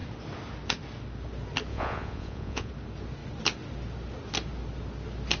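Sharp light clicks about once a second, slightly uneven, from trading cards being snapped one behind another as a stack is gone through by hand, with a brief soft slide about two seconds in.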